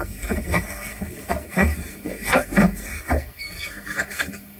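Light clicks and knocks of wooden jig parts being handled and pivoted by hand, with a few sharper knocks in the middle. A faint steady hum comes in near the end.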